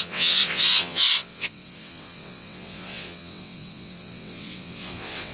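Baitcasting reel's line clicker buzzing in a quick series of short bursts as a hooked fish pulls line off the spool, then a single sharp click about a second in as the reel is engaged.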